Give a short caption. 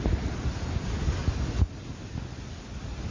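Sea surf breaking and washing over rocks, a steady rush, with wind buffeting the microphone.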